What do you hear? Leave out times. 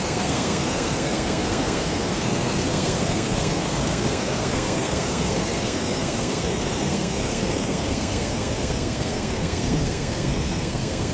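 Steady rushing of a mountain river's rapids, the water pouring over boulders in a narrow gorge.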